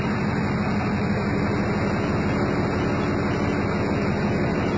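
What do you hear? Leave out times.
Heavy military recovery truck's engine idling steadily.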